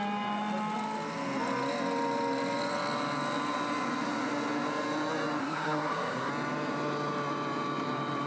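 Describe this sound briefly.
Small single-cylinder two-stroke engine of a gas-powered RC powerboat idling steadily, its pitch stepping up and down a few times.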